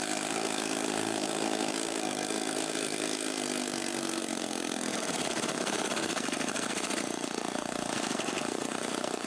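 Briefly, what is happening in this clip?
OS FS-61 four-stroke model-aircraft glow engine running with a propeller at low speed, about 3,000 to 4,400 RPM, while its idle is being set.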